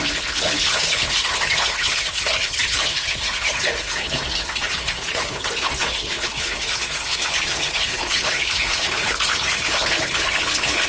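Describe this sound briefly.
Water being poured into a large metal cooking pot.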